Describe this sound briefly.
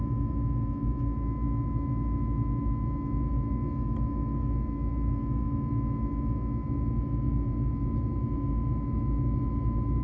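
Jet airliner's engines heard inside the passenger cabin while climbing after takeoff: a steady, unbroken drone with a high, even whine above it.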